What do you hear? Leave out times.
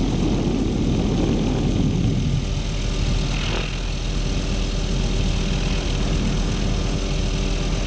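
Helicopter in flight heard from inside its doors-off cabin: steady rotor and engine noise with rushing air.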